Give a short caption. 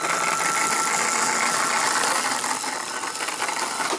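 Model railway diesel locomotive running past, its small electric motor whirring and its wheels rattling and ticking along the track as it hauls a rake of coaches. The sound swells and dips as the train moves nearer and farther on the layout.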